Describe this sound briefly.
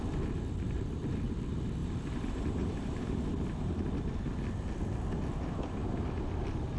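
Steady wind rumble on the microphone of a camera riding along on a moving bicycle.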